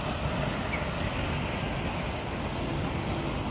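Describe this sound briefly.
Road traffic rumbling steadily.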